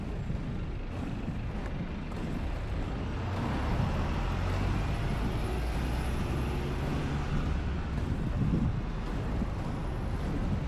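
Steady street road noise: a continuous rumble of traffic and wheels rolling on tarmac.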